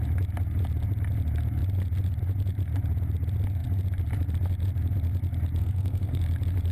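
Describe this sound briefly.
Steady, loud low rumble of wind and ride vibration picked up through the waterproof housing of a seat-post-mounted GoPro Hero 2 as the bicycle rolls along.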